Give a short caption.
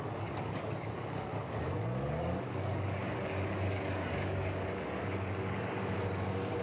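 Crawler-track rice combine harvester running close by.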